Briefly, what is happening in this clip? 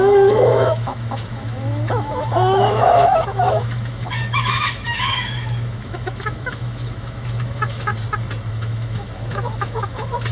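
Backyard chickens clucking and calling.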